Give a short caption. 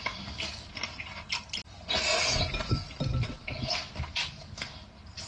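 A person eating a mouthful of grapes.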